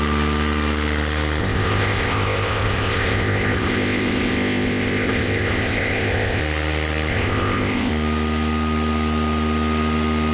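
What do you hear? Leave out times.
Allen hover mower's small petrol engine running steadily at full speed while its 3D-printed plastic trimmer blades cut grass and leaves.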